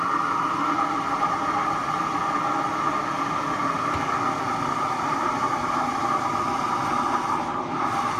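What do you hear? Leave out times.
Blower-fed burner of a drum furnace running steadily, a constant rush of air and flame while bronze melts in the crucible.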